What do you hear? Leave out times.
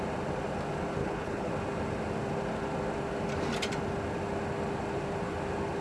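Steady cockpit noise in a Boeing 737 Classic full flight simulator on final approach.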